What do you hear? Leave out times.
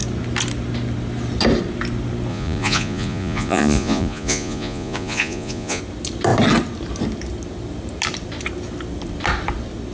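A plastic serving spoon spreading ground-beef meat sauce over lasagna noodles in a glass baking dish: irregular soft wet squelches and light clicks of the spoon against the dish.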